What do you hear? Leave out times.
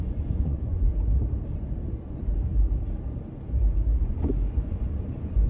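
Car driving with its convertible top down: wind buffets the microphone in gusts over road and engine rumble.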